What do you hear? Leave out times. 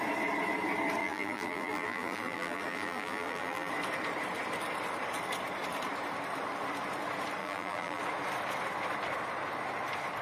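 5-inch-gauge miniature train with a diesel-outline locomotive running over its track and bridges: a steady rumble of wheels on rail with faint clicks from the rail joints, slowly fading as the train moves away.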